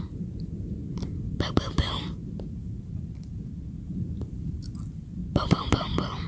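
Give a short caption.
A person whispering close to the microphone in three short bursts, with small mouth clicks, over a steady low background noise.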